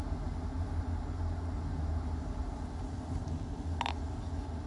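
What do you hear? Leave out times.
Steady low rumble of a 25G passenger coach running along the track, heard from inside the coach.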